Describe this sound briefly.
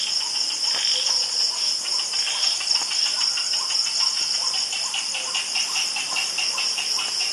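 Tropical jungle night chorus: crickets and other insects trilling steadily at a high pitch, with a rapid pulsing chirp beneath.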